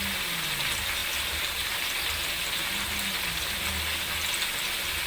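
Chicken pieces deep-frying in a wok of hot oil: a steady sizzling crackle.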